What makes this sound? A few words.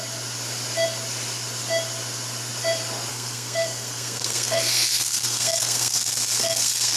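patient monitor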